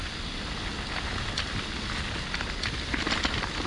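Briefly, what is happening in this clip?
Mountain bike riding a trail: a steady rush of wind on the microphone and rumble from the bike, with many small clicks and rattles throughout.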